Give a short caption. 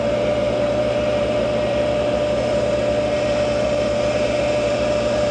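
A tool post grinder runs steadily with a constant whine while its wheel grinds the teeth of a horizontal mill cutter.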